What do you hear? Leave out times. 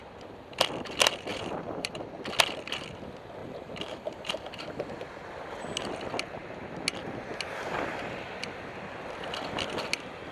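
A bicycle riding on a city road, rattling with sharp clacks over bumps in the surface.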